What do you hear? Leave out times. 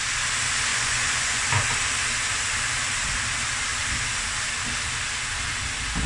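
Water poured into a hot stainless-steel pan of browned chicken drippings and spices, sizzling and hissing steadily as it deglazes the pan.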